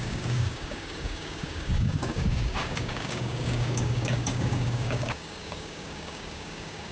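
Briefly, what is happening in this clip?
Small motorcycle engine.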